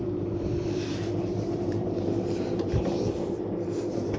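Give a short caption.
Front-loading washing machine in its wash phase: the drum motor hums steadily while sudsy water and laundry slosh inside, with scattered small splashes and clicks.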